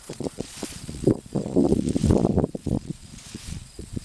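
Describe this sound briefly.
Garden fork driven into soil and levered up through dry straw mulch.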